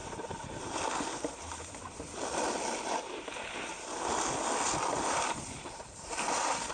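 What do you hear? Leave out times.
Snowboards scraping and carving over groomed snow, mixed with rushing wind on the moving camera's microphone.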